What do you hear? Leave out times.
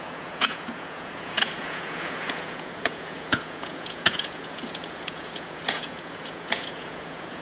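Crampon front points kicking and scraping into ice as a climber steps up, with carabiners and gear on the harness clinking.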